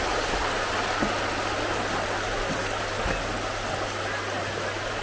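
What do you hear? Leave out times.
Flowing stream: a steady rush of running water.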